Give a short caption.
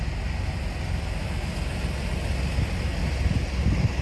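Steady low rumble of parked semi-trucks' diesel engines idling, mixed with wind buffeting the microphone.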